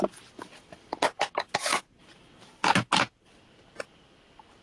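A string of sharp taps and clicks from a clear acrylic stamp block being inked on an ink pad and handled on the desk, with a cluster early, two more about three seconds in and one last tap about four seconds in.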